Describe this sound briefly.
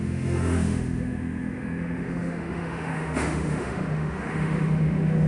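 Street traffic: cars passing one after another, each swelling and fading.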